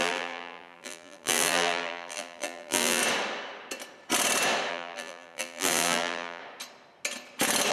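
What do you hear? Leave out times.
Pneumatic impact wrench hammering the clutch pressure-plate bolts onto the flywheel of a Ford 1.4 TDCi diesel engine. It comes in about a dozen short bursts, each starting sharply and tailing off. The bolts are being run in with the air gun rather than torqued to spec with a torque wrench.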